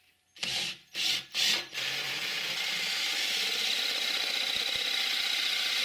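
Ryobi cordless drill driving a 3-inch hole saw into a plywood cupboard top: three short bursts as the teeth bite in, then cutting steadily from about one and a half seconds in.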